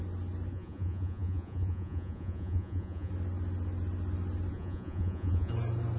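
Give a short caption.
Commuter train's diesel locomotive running at the platform, a steady low engine drone.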